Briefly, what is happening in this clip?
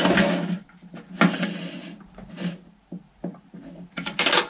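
Plastic toilet siphon being moved up and down on its height adjuster inside a close-coupled cistern: a string of short plastic clicks and scraping rubs.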